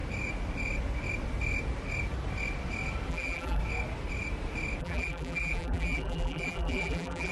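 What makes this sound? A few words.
cricket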